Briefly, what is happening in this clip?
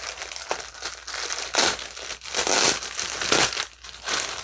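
Packaging wrapping crinkling and rustling as it is pulled open and off a soft blanket by hand.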